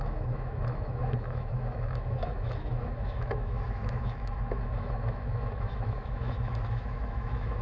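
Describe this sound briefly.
Wind rumble and tyre-on-asphalt road noise picked up by a bicycle-mounted camera riding in a racing pack, with scattered sharp clicks and knocks from road bumps and the bike.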